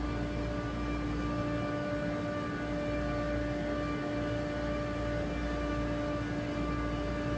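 Trane air-cooled screw chiller running: a loud, steady hum of the screw compressors and condenser fans, with a low rumble and a few held tones that do not change.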